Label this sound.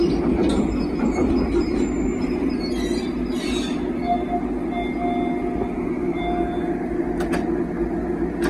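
elevator door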